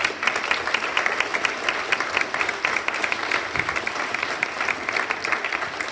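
An audience of schoolchildren applauding, many hands clapping at once. It starts suddenly and dies away near the end.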